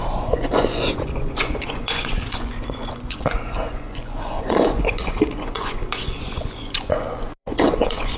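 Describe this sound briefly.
Close-up eating sounds: chewing, with a wooden spoon and metal chopsticks clicking and scraping against ceramic bowls. There are many short clicks throughout.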